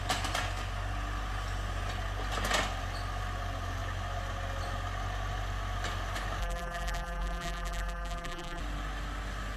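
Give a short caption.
IHI IS-30GX mini excavator's diesel engine running steadily while it digs, with a few short sharp knocks from the working machine.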